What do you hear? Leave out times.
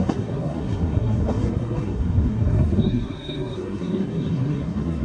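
Express train's passenger coach running along the track, heard from its open doorway: a steady rumble of wheels on rail with scattered clacks.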